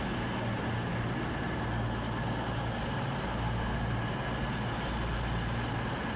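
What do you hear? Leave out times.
CrossCountry Class 221 Super Voyager diesel multiple unit idling at the platform, its underfloor Cummins diesel engines giving a steady low hum, with a faint steady high whine above it.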